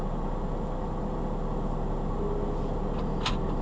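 Stationary truck's engine idling, a steady low drone heard inside the cab. Two sharp clicks come near the end, about half a second apart.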